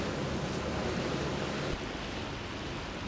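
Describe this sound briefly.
Wind buffeting the microphone over rushing water on a moving ferry: a steady, even rush of noise.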